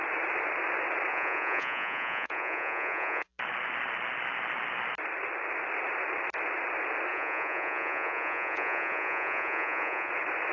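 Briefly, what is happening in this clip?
Hiss of a ham radio receiver on 40-metre SSB, with no station transmitting: steady, loud band noise.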